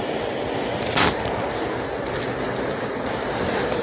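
A clear plastic French curve ruler being shifted on fabric: one brief rustle about a second in, over a low steady hiss.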